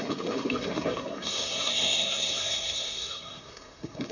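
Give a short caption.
Scuba diver breathing through a regulator, recorded underwater.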